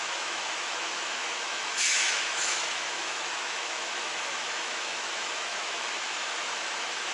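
R46 subway train standing at an elevated station platform, giving off a steady rushing hum while idling. About two seconds in come two short, sharp hisses of air, half a second apart.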